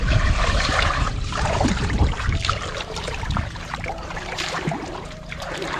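Water splashing and trickling, with a few short splashes and a softer steady rush later on.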